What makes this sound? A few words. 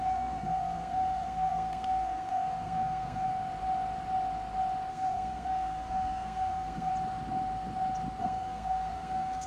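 crossing alarm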